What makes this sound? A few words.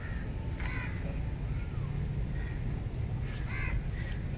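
bird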